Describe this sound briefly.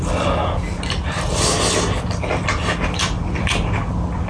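A man eating rice with his hand from a steel plate: close chewing and mouth sounds with many irregular small clicks, and his fingers mixing rice on the plate.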